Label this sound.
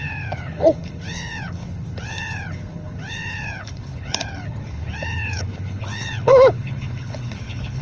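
animal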